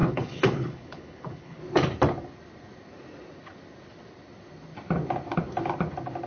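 Wooden spoon stirring a thick curry gravy in a metal saucepan, knocking and scraping against the pan in quick strokes. The stirring stops for a couple of seconds midway, then starts again.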